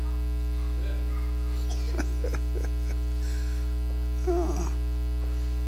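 Steady electrical mains hum on the sound system's recording, with a few faint clicks near the middle and a brief faint wavering sound about four and a half seconds in.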